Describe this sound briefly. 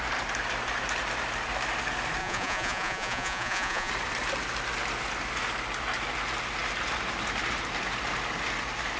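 Steady rain throughout.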